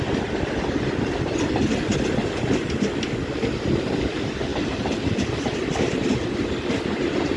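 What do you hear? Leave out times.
Regional passenger train running out of the station, its coaches rolling past below with the wheels clacking irregularly over rail joints and points.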